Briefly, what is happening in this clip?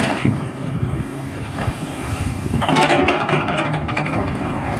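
Komatsu PC300 excavator's diesel engine working under load while loading a tipper.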